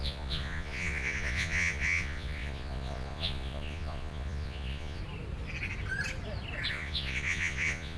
Zhongshan Park, 羅東鎮集祥里 - Walking through the park
Walking through the park, Traffic Sound, Birdsong sounds
Sony PCM D50+ Soundman OKM II